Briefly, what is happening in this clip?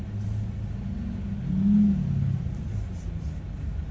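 Pickup truck engines rumbling steadily as trucks drive through a shallow creek.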